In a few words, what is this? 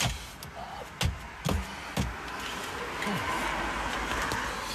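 switch panel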